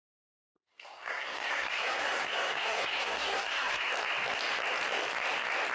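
Audience applauding steadily, starting abruptly about a second in.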